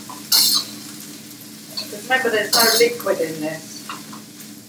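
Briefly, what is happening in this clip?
Vegetables stir-frying in a hot wok: a faint steady sizzle, broken by sharp scrapes and tosses of the utensil against the wok at irregular intervals.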